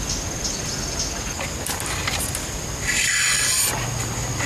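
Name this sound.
scraping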